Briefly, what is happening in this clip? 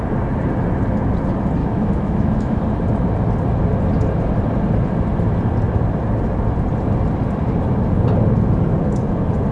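A steady sleep-noise track: an even, deep hiss with most of its weight in the low end and little treble.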